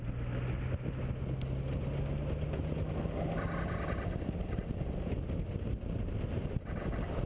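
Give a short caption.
BMW E36 328i's straight-six engine running at speed under heavy wind buffeting on the car-mounted microphone.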